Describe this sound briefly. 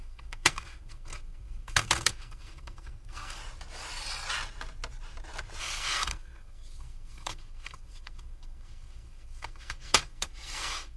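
Plastic pry tool scraping along the seam of an HP 15-dy2021nr laptop's plastic case.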